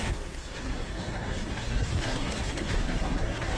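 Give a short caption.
Electric mountain bike riding fast down a dirt and leaf-covered forest trail: a steady rush of tyre and ride noise with low rumble and a few sharp knocks and rattles from the bike over rough ground.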